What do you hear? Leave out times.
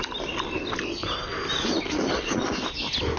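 Close-up chewing and lip-smacking of someone eating skewered fatty pork belly, with many wet mouth clicks.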